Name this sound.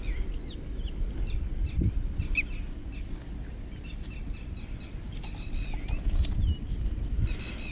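bird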